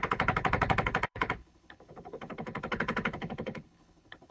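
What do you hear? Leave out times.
Stepper motors of a Zen Toolworks 7x12 CNC router on a Planet CNC controller chattering in four bursts of rapid clicking.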